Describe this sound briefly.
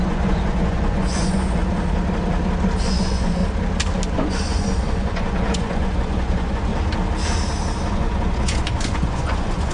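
Praga V3S trial truck's diesel engine running steadily under load as the truck crawls over a steep, rough section.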